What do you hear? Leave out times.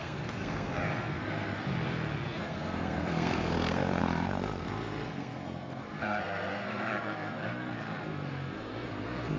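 Motocross motorcycle engines revving up and down as several bikes race past one after another, the pitch rising and falling with each pass.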